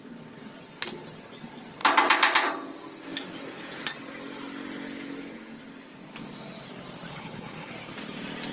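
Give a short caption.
Metalworking shop noise.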